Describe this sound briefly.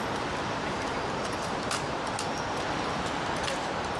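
Scattered sharp clicks and slaps from an honor guard's rifle drill, hands striking and catching the rifles at irregular moments, over the steady murmur of an outdoor crowd.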